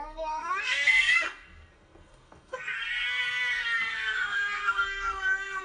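A domestic cat meowing loudly in two long, drawn-out calls: the first rises in pitch and breaks off about one and a half seconds in; the second, after a short pause, is held for about three seconds and sags slightly in pitch before stopping.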